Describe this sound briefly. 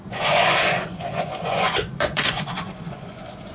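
A fingerboard rolling across a desktop in short runs, about a dozen of them, with sharp clicks from the board popping, landing and knocking on the wood. A steady low hum runs underneath.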